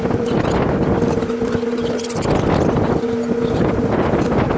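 Steel carport frame tubes knocking and clattering as they are handled, in a rapid run of knocks, over a steady low hum that breaks off a few times, with wind on the microphone.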